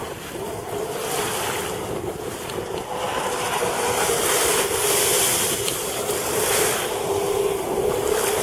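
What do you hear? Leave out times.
Sea-Doo GTi jet ski engine running hard, a steady whine that wavers up and down in pitch as the craft carves tight turns, with wind buffeting the microphone and water rushing.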